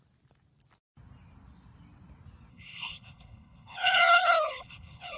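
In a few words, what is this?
dog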